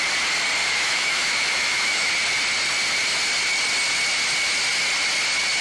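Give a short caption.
Homemade turbojet engine running steadily on a test stand with its afterburner lit: a loud roar carrying a high whine that creeps slightly higher in pitch.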